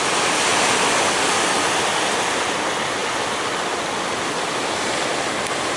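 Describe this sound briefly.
Ocean surf breaking.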